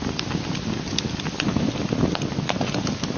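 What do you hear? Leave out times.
Wood campfire crackling over a bed of coals, with a handful of sharp, separate pops over a low steady rush.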